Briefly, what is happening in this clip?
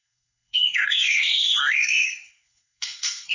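White-rumped shama (murai batu, Medan type) singing.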